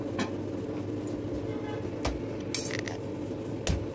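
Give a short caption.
Light clicks and taps of a metal knife against a stainless steel worktop, scattered and in small clusters, over a steady background hum.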